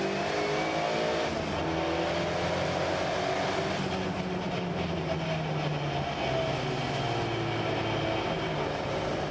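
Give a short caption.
Engine of a turbocharged Volvo 360 race car heard from inside the cabin at racing pace, running on turned-down boost. Its note climbs and drops again and again as it revs through the gears and slows for corners.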